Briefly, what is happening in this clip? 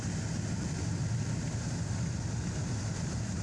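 A car driving at road speed, heard from inside the cabin: steady engine hum with tyre and wind noise.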